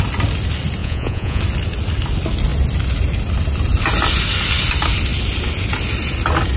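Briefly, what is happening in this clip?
Venison burgers sizzling steadily in a hot ridged grill pan.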